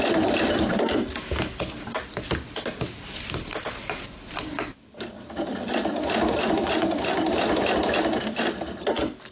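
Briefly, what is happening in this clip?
Pfaff Quilt Expression 4.2 sewing machine stitching along the folded edge of a faux-leather strap. Scattered clicks as the work is positioned come first.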